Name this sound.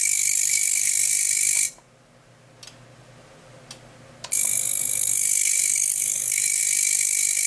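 ultrasonic probe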